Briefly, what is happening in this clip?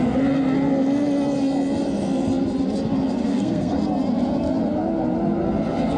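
Several Beetle-class autocross cars racing on a dirt track, their engines revving up and down, rising and falling in pitch as they accelerate and lift through the corners.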